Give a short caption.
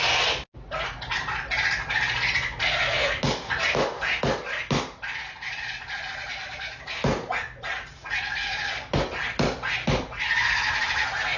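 A raspy, garbled Donald Duck–style voice squawking, broken by an irregular string of sharp smacks.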